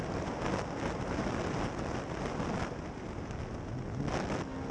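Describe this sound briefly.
Racing jet ski engine at high revs, heard from on board.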